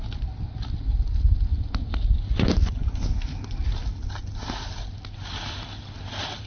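Scattered rustling and crinkling, with a single knock a little under two and a half seconds in.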